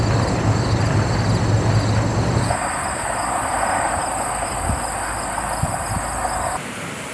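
Rural outdoor ambience: insects chirring steadily in high-pitched lines, over a low hum in the first few seconds. The mix shifts abruptly about three seconds in and again near the end.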